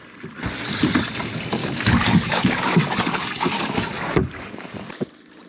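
Water splashing and sloshing around a small fishing boat, with scattered knocks, ending on a sharp knock about four seconds in.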